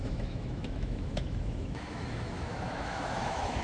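Road traffic on a busy city street: a steady low rumble, with the noise of a nearby car swelling from about two seconds in and loudest near the end.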